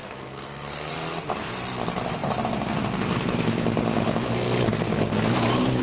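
Rally car's engine under hard throttle, getting steadily louder as the car approaches, its pitch shifting up and down with the revs.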